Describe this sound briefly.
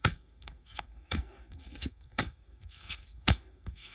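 A stack of Pokémon trading cards being flipped through one card at a time, each card slapping against the stack.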